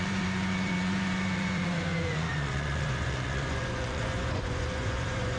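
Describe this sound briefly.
1979 Scorpion Whip snowmobile's Cuyuna 440 two-stroke twin engine running under way, its note holding steady.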